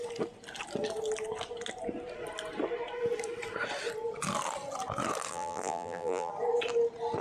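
Close-up chewing and crunching of crispy fried chicken pakoda, with a run of crisp bites loudest a little past halfway.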